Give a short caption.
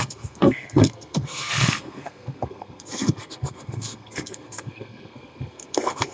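A cardboard case being slit open with a small knife: sharp clicks and knocks of the blade and cardboard.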